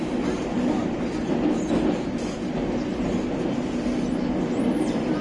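Moscow Metro train running through the tunnel between stations, heard from inside the carriage: a steady rumble of wheels on rails with a low hum.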